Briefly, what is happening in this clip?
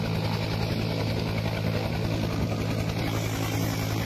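Helicopter on the ground with its engine and rotor running steadily.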